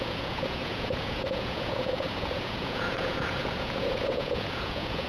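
Steady hiss with a few faint clicks and rustles from dry leaf litter and a handheld camera being moved close to the ground.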